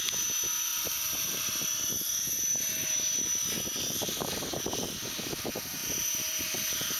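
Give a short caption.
Align T-Rex 550 3G flybarless electric RC helicopter in aerobatic flight: the high whine of its motor and rotor head with the swish of the blades, its pitch sweeping up and down as the machine manoeuvres.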